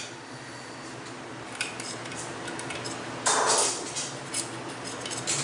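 Small clicks and rattles of a disassembled plastic spincast fishing reel being handled and fitted back together by hand, with one louder handling noise about three and a half seconds in.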